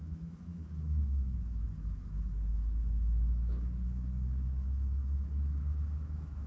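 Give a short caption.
Low rumble of a moving car heard from inside the cabin, from road and engine noise.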